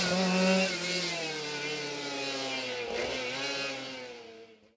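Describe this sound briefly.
Rally car engine revving hard as the car approaches, pitch rising and dropping repeatedly with throttle and gear changes.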